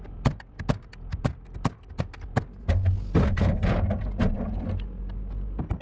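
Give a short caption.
Hand hammer driving nails into tongue-and-groove wooden roof boards: a series of sharp strikes.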